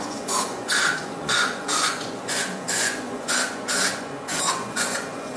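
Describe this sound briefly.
Soocas Neos electric toothbrush scrubbing teeth.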